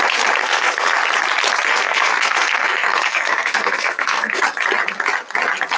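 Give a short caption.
Audience applauding, many hands clapping at once.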